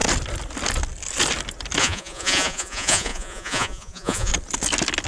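Footsteps crunching on the loose stone ballast of a railway track, at a steady walking pace of about two steps a second.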